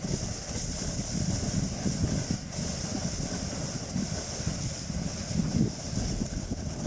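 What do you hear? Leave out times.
Snowboard sliding over snow, heard from a camera on the board: a steady hiss of the base and edges on the snow over a low rumble.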